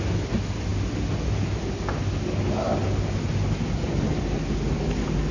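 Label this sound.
background rumble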